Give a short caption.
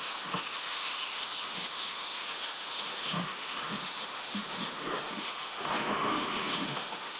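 Steady outdoor bush ambience: a dense, high hiss of insects with fine crackling and scattered soft low knocks.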